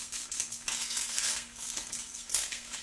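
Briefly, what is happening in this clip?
Foil trading card pack crinkling in the hands as it is worked and opened, in a run of irregular rustles and crackles that swell a few times.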